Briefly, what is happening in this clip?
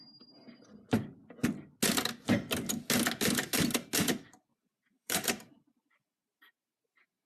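Manual typewriter typing in quick bursts of key strikes, the type bars clacking against the platen, with short pauses between words and runs.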